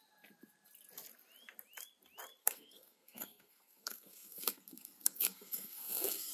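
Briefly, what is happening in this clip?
Hands kneading and mixing food in enamel bowls: soft wet squishing with scattered clicks and taps against the bowls, a few of them sharp. A small bird chirps in two short runs.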